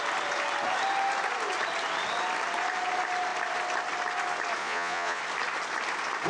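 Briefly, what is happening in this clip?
Theatre audience applauding and cheering, dense clapping with a few long held shouts over it.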